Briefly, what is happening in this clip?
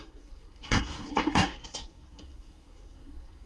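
Red plastic grid vegetable dicer being handled over a steel pot and set down on a table: irregular sharp knocks and plastic clatter as the diced carrot is emptied out.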